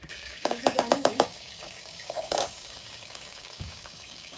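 Food sizzling in hot oil in a metal wok, the hiss starting suddenly just after the start. A metal ladle knocks sharply against the pan about six times in quick succession about a second in, and once more midway.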